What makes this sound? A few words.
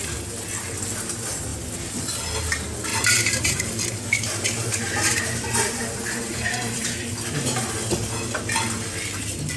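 mandala plate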